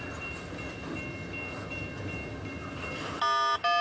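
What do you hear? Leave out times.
CN double-stack intermodal container train rolling past.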